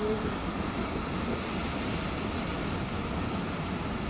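Steady running noise of a moving passenger train, its wheels rumbling on the rails, heard from the side of the coach as it passes alongside a long standing container freight train.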